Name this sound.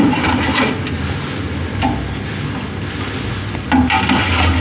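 ladle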